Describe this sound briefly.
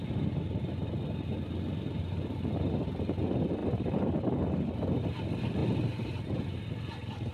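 Yamaha motorcycle engine running steadily while riding along a road, with wind rushing over the microphone.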